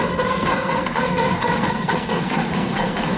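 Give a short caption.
Live-steam 7.25-inch gauge model of a Darjeeling Himalayan Railway B-class 0-4-0 locomotive running along the track with passengers, a steady run of clicks and clatter.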